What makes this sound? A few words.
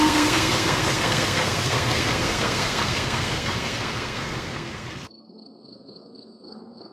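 train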